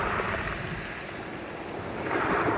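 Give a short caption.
Sea waves breaking and washing up a shingle beach of pebbles, the surf swelling and falling back in four surges.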